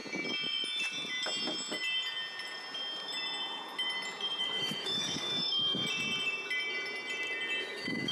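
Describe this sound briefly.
Wind chimes ringing, many overlapping metallic tones that sustain and layer over one another.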